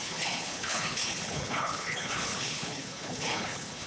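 Steady room noise of a large hall with several scattered knocks and thuds in the first second or so, and a faint voice-like sound about halfway.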